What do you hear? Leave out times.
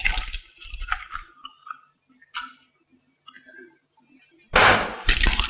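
Raw eggs being cracked against a clear glass mixing bowl and dropped in: sharp shell cracks and clinks on the glass.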